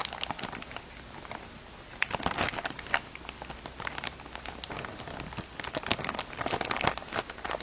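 A clear plastic bag around a small plush toy crinkles irregularly as it is handled and pulled at to open it, with a louder crackle near the end.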